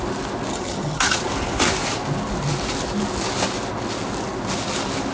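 Packaging rustling and crinkling as a shirt is unwrapped by hand, with two sharp, louder crackles about a second and two seconds in.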